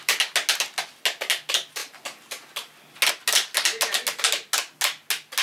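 Rapid, irregular smacks and taps of several people working pomegranates by hand, breaking the fruit and knocking the seeds out into basins, with a short pause about halfway through.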